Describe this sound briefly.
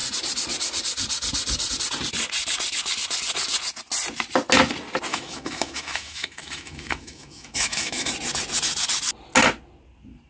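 Sandpaper rubbed by hand back and forth over a Mauser K98 bayonet grip panel in rapid, even strokes, in two long runs.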